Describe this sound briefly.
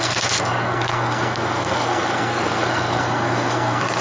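Parchment paper crinkling and rustling as a croissant is wrapped in it and pressed flat under a can rolled over the sheets, with scattered crackles and taps.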